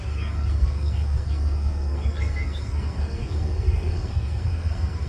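Birds chirping in short, scattered notes over a steady high insect drone, with a constant low rumble underneath.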